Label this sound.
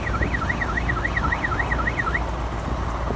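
siren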